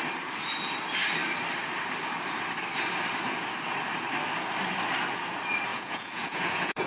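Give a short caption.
A hydraulic demolition excavator runs steadily under load as its attachment works on a reinforced-concrete frame, with high metallic squeals on and off and several crashes of breaking concrete and debris.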